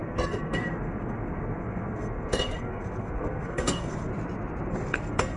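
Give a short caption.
Glass bowl clinking several times as it is handled, sharp light knocks, a few leaving a brief ring, over a steady background hiss.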